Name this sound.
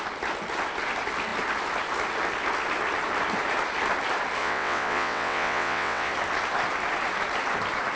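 audience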